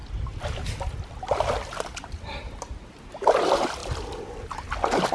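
Water splashing and sloshing as a person wades through shallow water: a run of separate splashes about a second apart, the loudest about three and a half seconds in.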